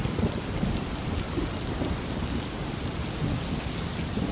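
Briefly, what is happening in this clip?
Thunderstorm.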